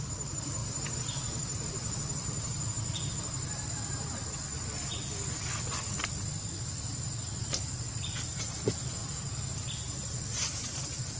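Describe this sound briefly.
Insects calling outdoors in an unbroken, high-pitched drone on one steady note, with a low steady rumble beneath and scattered faint ticks.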